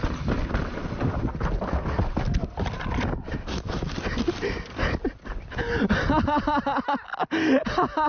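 A mountain bike running fast down a dirt forest trail, its tyres rattling and knocking over roots and ruts, with wind rushing over the microphone. About five and a half seconds in, the trail noise gives way to a person's voice calling out without clear words.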